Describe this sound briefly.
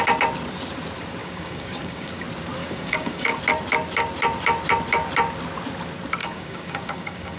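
Ratchet wrench clicking in three short bursts of quick, even clicks.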